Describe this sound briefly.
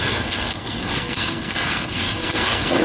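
A paintbrush scrubbing wet Portland cement slurry onto concrete steps in quick repeated strokes.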